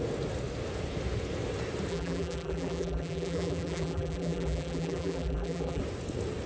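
Heavy rain pouring down steadily, with a continuous low rumble underneath and scattered sharp ticks of drops.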